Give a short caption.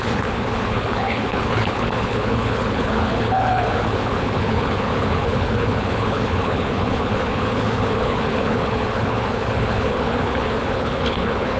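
Honeybees of a strong colony humming in a dense cloud at the hive entrances: a steady buzz of many wings during busy spring flight.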